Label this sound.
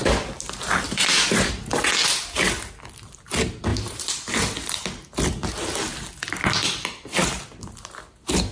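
slime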